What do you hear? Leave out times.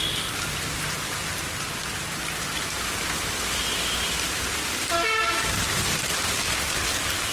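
Steady splashing and sloshing of muddy water as people wade and grope through shallow pond mud by hand.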